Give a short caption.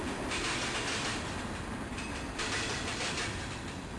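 Freight cars of a mixed manifest train rolling past: a steady loud rumble and rattle of steel wheels on rail, with a regular clickety-clack as the wheel sets cross rail joints.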